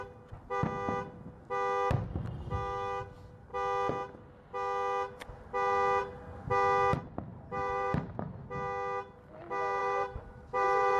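A car alarm honking a two-tone car horn over and over, roughly one honk a second. Sharp firework bangs from aerial shells break in several times over the honking.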